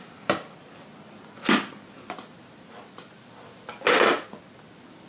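Hard plastic cat toy clacking as a cat paws at it: a few short, sharp knocks, the loudest a quick double clatter about four seconds in.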